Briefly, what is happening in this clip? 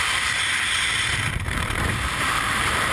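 Aircraft engine and propeller drone with wind noise through the open jump door.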